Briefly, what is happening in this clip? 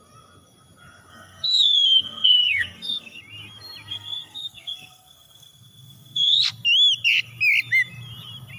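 Oriental magpie-robin singing.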